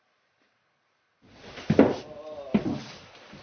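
A stiff-bristled hand brush picked up and scraped about on bare wooden boards: scraping and knocks begin about one and a half seconds in, loudest about two seconds in, with another sharp knock near the end.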